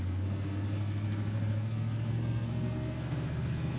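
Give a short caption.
Old farm truck's engine running under way, heard from inside the cab.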